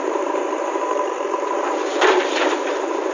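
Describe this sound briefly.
Heavy earthmoving machinery's diesel engine running steadily.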